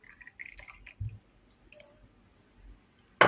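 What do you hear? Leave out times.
Dishes and glasses clinking as they are handled and set down.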